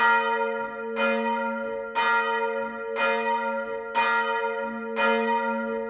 essen, old catholic church, bells
and last not least the number four.
Big thanks to Mrs.Weyerer-Reimer for ringing them for me.
Projekt - Klangpromenade Essen - topographic field recordings and social ambiences
Essen, Germany, 10 June 2011